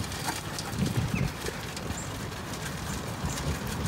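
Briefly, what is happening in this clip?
Zwartbles sheep feeding on rolled barley, heard as faint, irregular crunching with small soft knocks of muzzles and hooves.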